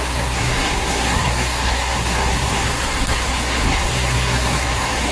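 Steady low machine hum, with a few faint, sharp clicks of metal tweezers working on a vape pod's battery and circuit board.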